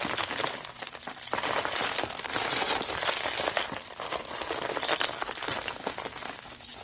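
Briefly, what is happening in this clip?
Crunching and crackling of a heap of dry dirt, lint, confetti and small plastic gems being worked, with gritty clicks.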